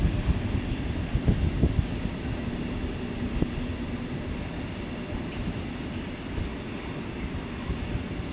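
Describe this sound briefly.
A freight train hauled by a Siemens Vectron class 193 electric locomotive passing, its wheels and wagons rumbling over the rails.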